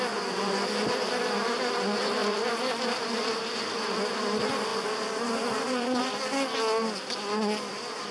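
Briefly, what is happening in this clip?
Honeybees buzzing in flight at the hive entrance: a continuous, many-voiced drone whose pitch wavers, swelling briefly several times as single bees fly close past.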